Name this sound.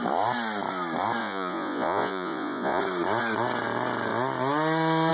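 chainsaw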